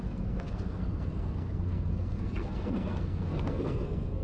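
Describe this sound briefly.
Wind on the microphone and sea water washing against shoreline rocks, under a steady low hum.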